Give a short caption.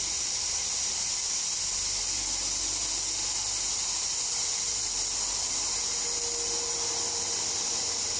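A chorus of cicadas makes a steady, unbroken high buzz.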